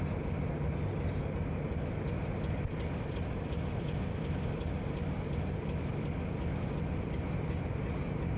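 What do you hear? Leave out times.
Diesel locomotive engine running steadily and loudly, heard close up.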